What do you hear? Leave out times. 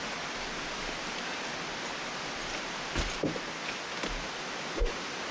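Steady rush of river water, with a few dull thumps of boots and gear against a wooden barrier as a person climbs over it and steps down.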